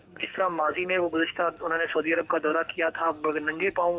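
Only speech: a man reporting in Urdu over a telephone line, the voice thin and narrow.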